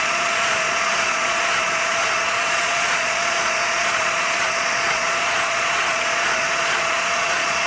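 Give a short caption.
Electric power scraper running steadily, its blade cutting a crosshatch scrape pattern into a flat metal plate.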